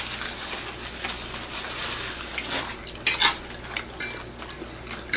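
A fork clinking and scraping on a plate in short, scattered strokes, with paper rustling in between.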